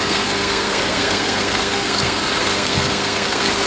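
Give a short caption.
Prawns frying in oil in a pan over a gas flame still on high, a steady sizzle, with a steady low hum underneath.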